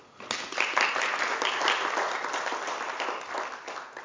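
Audience applauding, many hands clapping. It starts about half a second in and dies away near the end.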